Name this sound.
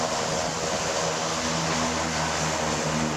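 airplane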